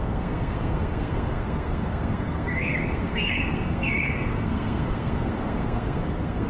Middlesex Fells Reservation, Medford, MA, USA - Birds
Bird call to another distant bird. The hum of the highway I-93.